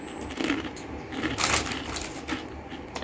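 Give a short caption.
Crunchy pizza-flavoured polvilho (cassava-starch) biscuits being chewed close to the microphone: quiet, irregular crunches.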